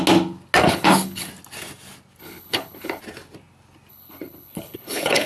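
Hammer tapping a screwdriver or punch to knock plastic plugs out of a steel MK2 Golf front wing: about five quick sharp knocks, each with a short metallic ring, then quieter handling and scraping, and one more knock near the end.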